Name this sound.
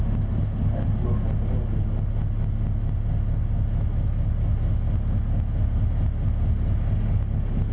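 bus engine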